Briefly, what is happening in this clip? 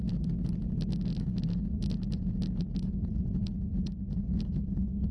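Wind rumble on the microphone of a GoPro riding on a bicycle, with tyre noise on a wet road and frequent rattling clicks from the bumpy ride.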